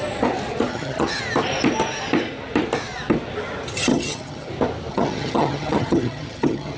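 A large curved fish knife chopping through a mackerel tuna onto a wooden cutting board, making a rapid, uneven series of about twenty sharp chops. There is a short pause a little before the middle.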